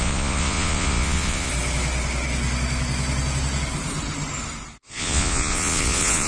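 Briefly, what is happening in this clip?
Diesel city buses running at low speed and idling, a steady low engine rumble.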